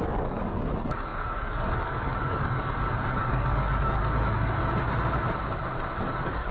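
Vehicle noise heard through a dashcam's microphone. Road and wind noise gives way abruptly, about a second in, to a steady low engine hum with a thin high whine over it.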